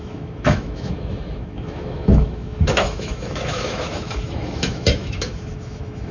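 Small scissors snipping into the leathery shell of a blood python egg on a stainless steel table: a handful of faint, separate clicks and snips.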